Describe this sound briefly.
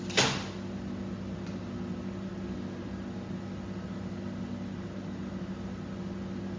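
Small handling noises of Lego pieces and the paper instruction magazine at a table.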